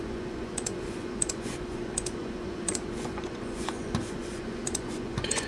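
Computer mouse clicking, several short scattered clicks about one a second, over a faint steady hum.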